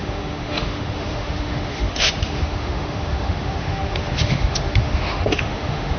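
Trail camera's steady hiss and low electrical hum, with scattered small clicks and rustles, several of them between about one and a half and five and a half seconds in.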